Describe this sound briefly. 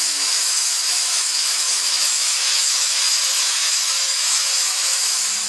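Handheld angle grinder running and working against the steel rim of a 55-gallon drum: a loud, steady abrasive noise over a wavering motor hum.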